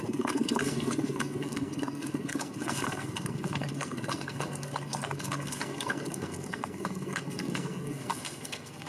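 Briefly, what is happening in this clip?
A large dog eating wet food from a stainless-steel bowl: continuous wet chewing and lapping with many quick clicks of teeth and tongue against the food and the metal bowl, over a low steady hum.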